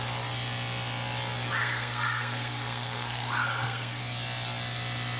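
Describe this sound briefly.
Cordless electric pet clipper running steadily as it shaves matted fur off a cat, a constant motor hum. Brief higher-pitched sounds come over it a few times, in groups of two or three.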